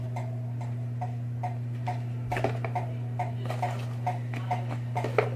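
Regular, steady ticking at about two ticks a second over a low, constant hum, with a few sharper clicks and rustles of a cardboard perfume box being opened, around two and a half seconds in and again near the end.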